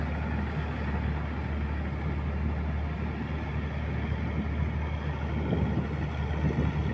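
Sidhu self-propelled combine harvester working through a rice paddy: a steady low engine drone with the even noise of its running machinery, level and unbroken.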